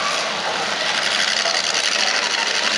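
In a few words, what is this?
car engine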